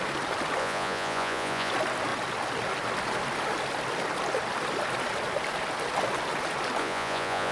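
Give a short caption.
Fast-flowing creek water rushing steadily, with no breaks or single events.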